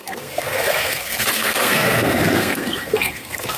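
Water splashing and sloshing, swelling to a fuller rush about halfway through and then easing off, with a short low thump near the end.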